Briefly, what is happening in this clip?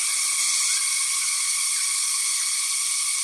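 Dense chorus of forest insects ringing steadily in several high, sustained tones.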